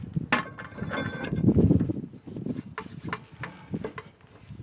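Cast-iron brake rotor being slid onto the hub studs over the parking brake shoes: a knock, a stretch of scraping and rubbing, then a few light metallic clicks as it seats.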